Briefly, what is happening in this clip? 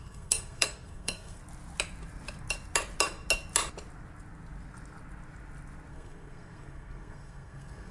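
A metal spoon clinking against a ceramic bowl while stirring chopped lobster with mayonnaise.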